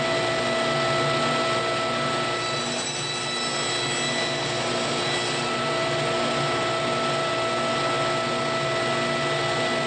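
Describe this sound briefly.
Table saw running steadily, its blade cutting spacers off a hardwood dowel pushed through on a small-parts sled.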